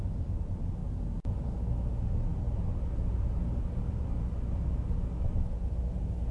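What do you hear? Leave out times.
Cabin noise of a Honda N-WGN kei car climbing an expressway ramp: a steady, low hum of engine and road noise that stays quiet while the car climbs.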